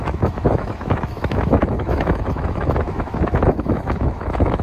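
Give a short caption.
Wind buffeting the phone's microphone from a moving car, a steady rumble broken by many irregular thumps.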